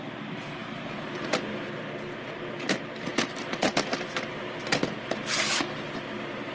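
Light plastic clicks and knocks from a VHS cassette in its case being picked up and turned over by hand, half a dozen scattered ones, with a short scrape about five and a half seconds in, over a steady hiss.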